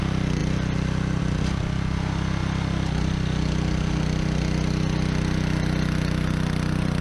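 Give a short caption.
Earthquake Victory rear-tine tiller's Kohler engine running steadily under load as its tines churn garden soil.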